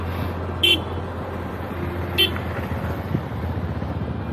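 Steady low rumble of wind and road noise from cycling a rough, potholed road. Two short, sharp high-pitched sounds come about a second and a half apart.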